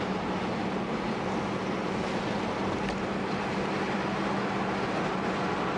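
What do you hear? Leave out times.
Car engine and tyre road noise heard from inside the cabin.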